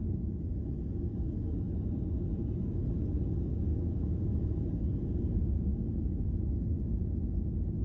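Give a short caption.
Steady low cabin rumble inside a Boeing 737-800 taxiing: the CFM56 engines running at low taxi power, heard through the fuselage.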